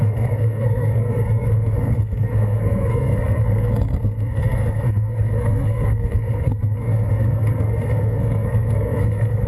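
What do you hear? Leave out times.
Steady, loud road and wind noise picked up by a handlebar-mounted GoPro Hero 2 as the bicycle rolls along wet pavement, heard as a constant low hum muffled by the camera's waterproof housing.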